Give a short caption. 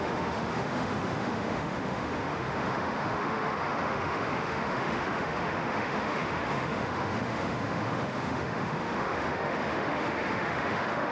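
Steady road noise of a car driving on city asphalt: tyre roar and wind, heard through a microphone mounted outside the car, with the sound of other traffic on the road.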